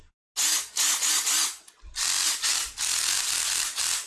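Ryobi 18V ONE+ cordless drill/driver running with its torque clutch slipping, a rapid ratcheting clatter, as it reaches the set torque. It comes in three bursts: a short one at the start, then two longer ones, the last the longest.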